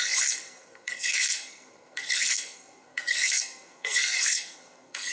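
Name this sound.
rasping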